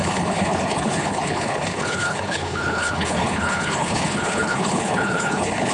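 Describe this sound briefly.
Crawler bulldozer working: its diesel engine runs steadily under load as it pushes soil.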